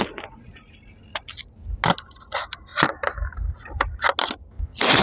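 Handling noise of a phone being held and moved: irregular knocks, clicks and scrapes of fingers against it, close to its microphone, with a longer rubbing stretch near the end.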